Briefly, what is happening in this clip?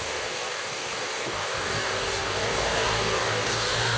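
Car engine running with road noise.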